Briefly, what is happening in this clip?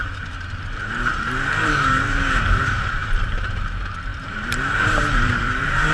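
Can-Am Maverick X3 side-by-side's three-cylinder engine pulling hard and easing off over and over.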